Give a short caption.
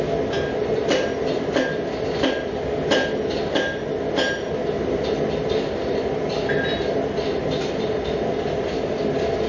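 Gas forge burner running with a steady rush, under a hand hammer striking a red-hot damascus barrel tube on the anvil, each blow giving a short metallic ring.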